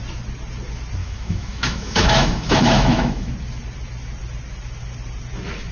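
A glass reptile enclosure's door sliding shut: a brief click about one and a half seconds in, then a scraping rush lasting about a second.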